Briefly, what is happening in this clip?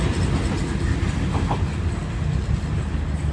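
A Sydney Trains Waratah double-deck electric train (set A13) pulls out of the platform and runs past, a steady low rumble from the train and its wheels on the rails that slowly eases as it draws away.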